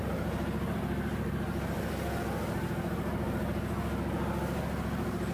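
Boat's engine running steadily at cruising speed, a loud constant low drone, with an even hiss of wind and water over it.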